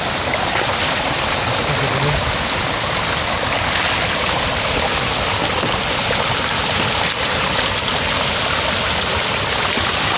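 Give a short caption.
Floodwater spilling over the broken edge of a road and trickling down the cut bank into the muddy runoff: a steady flow of running water.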